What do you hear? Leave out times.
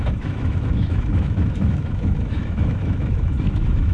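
Low, gusting rumble of wind buffeting the microphone, with a few faint clicks and rustles from mangrove branches being handled.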